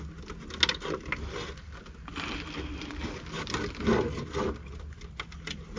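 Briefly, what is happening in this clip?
Irregular small clicks, scrapes and light patter from hands working a fitting at the open end of a copper water pipe as the line finishes draining.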